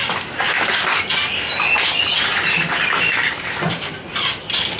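Plastic toys knocking and clattering as a hand rummages through a cradle full of them, with a sharp knock at the very start and irregular clicks and rattles after it.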